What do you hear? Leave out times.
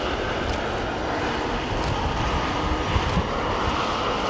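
Boeing 777-300ER's GE90 jet engines running loud and steady as the airliner rolls along the runway on its landing roll: a continuous rush with a faint high whine over it.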